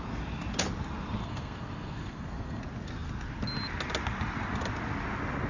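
Steady rolling rumble of a recumbent trike moving along a concrete path, with a few sharp clicks and a brief high chirp about three and a half seconds in.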